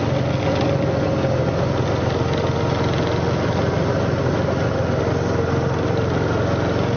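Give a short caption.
John Deere Gator utility vehicle's engine running steadily under way, heard from on board.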